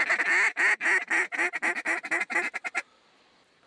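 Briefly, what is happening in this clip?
Mallard duck call blown in runs of fast, even clucking chatter and shorter runs of quacks, with brief pauses between them.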